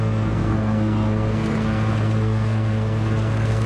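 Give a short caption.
Scag Tiger Cat zero-turn mower with a 61-inch deck running steadily at mowing speed, its engine giving an even low drone with the blades engaged, cutting grass.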